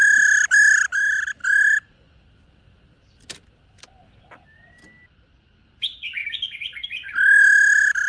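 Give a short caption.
White-cheeked laughingthrush calling.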